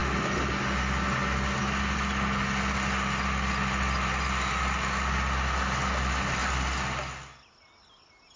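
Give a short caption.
Diesel engines of a mini excavator and a small crawler bulldozer running while they dig and push earth, a loud steady hum with a rhythmic low throb.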